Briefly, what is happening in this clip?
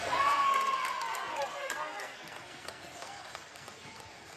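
Live basketball game sound on a hardwood court: a ball dribbling, sneakers squeaking in short sharp bursts, and players' voices calling out.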